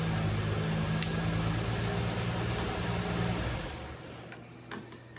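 A machine running with a steady low hum and hiss, dying away about three and a half seconds in.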